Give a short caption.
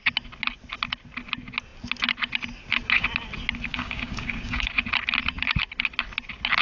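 Rapid, irregular clicking and crackling: handling noise from a chest-worn GoPro in its housing rubbing and knocking as the wearer walks, with a steady low hum underneath.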